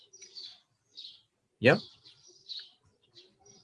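Birds chirping in short high calls, one every half second or so, with a man's brief spoken 'yeah?' about two seconds in as the loudest sound.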